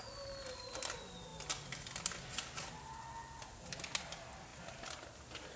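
Paper packet of onion soup mix crinkling and rustling as it is handled and torn open, giving scattered sharp clicks and crackles at uneven intervals.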